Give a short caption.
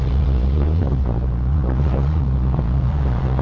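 Engine of a small open-top SUV running steadily at cruising speed, a low even drone, with wind buffeting the microphone.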